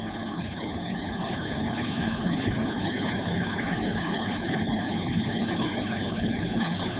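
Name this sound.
machine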